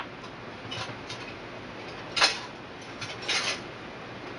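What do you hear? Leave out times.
A metal utensil clinking and scraping against a foil-lined baking pan as it is worked into baked salmon fillets.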